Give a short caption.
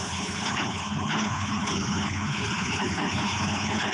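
Hitachi 210F excavator's engine running steadily under load, with irregular knocks and cracks as its bucket chops felled oil palm trunks and fronds.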